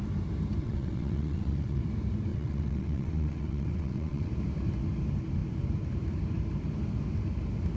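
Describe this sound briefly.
Steady low rumble of engine and airflow noise inside the cabin of a Boeing 777-300ER with GE90 engines, heard from a window seat beside the wing while the aircraft descends on approach with flaps extended.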